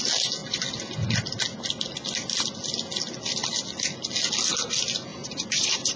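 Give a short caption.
A sealed playing-card box and its cellophane wrapper being cut and torn open by hand. The wrapper and cardboard crinkle in a long run of soft, irregular crackles and clicks, with a few short pauses.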